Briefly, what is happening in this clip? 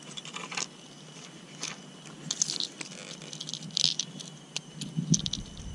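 Small clicks and scrapes of fishing tackle being handled as a lure is clipped onto the line.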